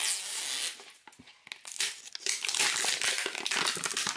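Printed plastic wrapper on a toy potion bottle being torn open and crinkled by hand: a tearing rip in the first second, then crinkling and crackling that grows denser until it stops near the end.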